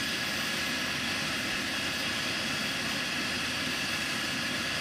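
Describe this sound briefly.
Eurocopter EC135 helicopter's twin turbine engines running with the rotors turning on the ground: a steady high turbine whine over rotor noise.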